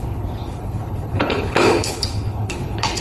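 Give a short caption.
Scattered small metallic clicks and knocks of fingers and a screw handling the valve adjuster through the open tappet inspection port of a Royal Enfield Himalayan engine.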